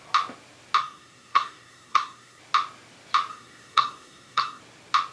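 Metronome ticking steadily at 100 beats per minute: about ten evenly spaced clicks, each one short and sharp.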